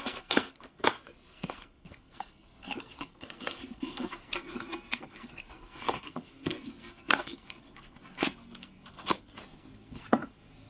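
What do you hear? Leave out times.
Cardboard packaging being handled: scattered taps and clicks of a stiff paper card and box flaps.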